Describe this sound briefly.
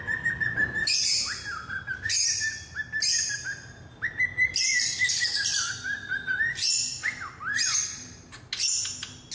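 Caged pet parrots, cockatiels and lovebirds, calling nonstop.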